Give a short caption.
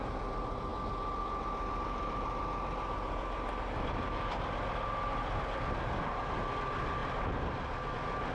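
Heavy tow truck's engine running steadily, with a steady high whine over the rumble.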